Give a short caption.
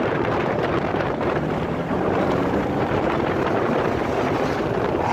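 Jeep Wrangler JK driving at speed, with wind and road rush.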